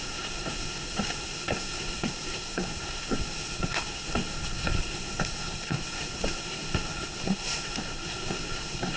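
Footsteps on the planks of a wooden boardwalk, an even walking pace of about two steps a second, with one sharper click about halfway through.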